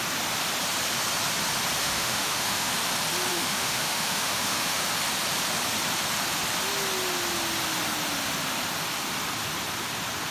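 Small waterfall cascading over rock ledges into a shallow creek: a steady rush of falling and running water. A faint, low tone slowly falls in pitch about six and a half seconds in.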